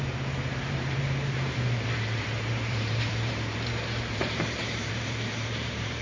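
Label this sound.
engine drone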